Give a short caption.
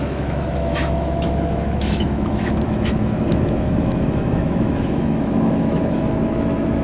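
Steady running noise of a moving passenger train heard from inside, a low drone with scattered short clicks from the track.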